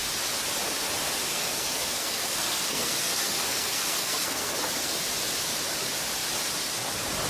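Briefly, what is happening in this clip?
Steady rushing noise of storm wind and ocean surf on a tropical beach, with a few brief low gusts.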